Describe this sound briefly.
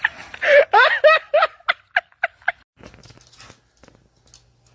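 Dog barking.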